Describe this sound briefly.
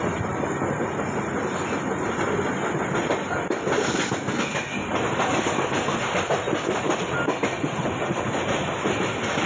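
Passenger train coach running at speed, heard at its open door: a steady noise of steel wheels on the track, with a few clicks from the rail joints.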